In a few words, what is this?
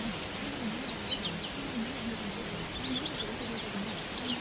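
bird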